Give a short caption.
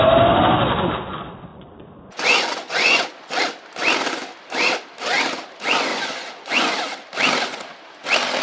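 A FERM PDM1056 corded power drill boring a 3/4-inch hole through softwood with a large wood bit: two longer runs in which the motor speeds up and slows down as the bit bites.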